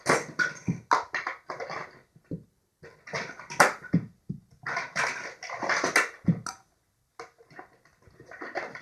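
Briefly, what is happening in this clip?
Plastic toy pieces clattering and knocking as they are dropped into a plastic toy bucket and rummaged about in it, in a string of irregular clattering bursts with short pauses between them.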